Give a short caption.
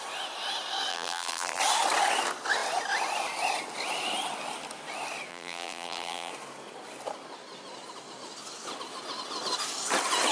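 Radio-controlled off-road buggies driving on a dirt track: their electric motors whine, rising and falling in pitch with the throttle.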